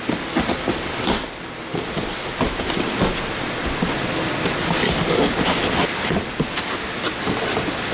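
Cardboard box being opened: a blade slitting the packing tape and the flaps being pulled apart, with scraping, rustling cardboard and a few sharp taps.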